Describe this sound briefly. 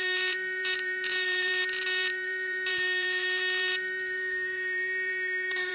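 Homemade high-voltage electro-fishing inverter running, giving a steady high-pitched electrical buzz with many overtones.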